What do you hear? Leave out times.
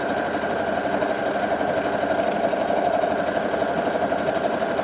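Brother HC1850 computerized sewing machine starting up suddenly and stitching at a steady speed, driven by its foot pedal.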